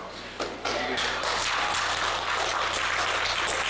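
Audience applauding in a large hall, breaking out about a second in.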